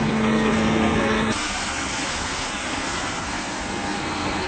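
Garbage compactor truck running with a steady low hum while a bin is loaded. It cuts off suddenly about one and a half seconds in and gives way to a steady, even hiss of background noise.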